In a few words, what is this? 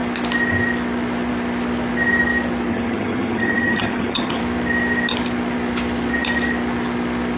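beep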